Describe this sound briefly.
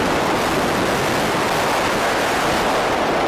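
Loud, steady wind rushing over the microphone of a camera worn by a paraglider pilot in flight.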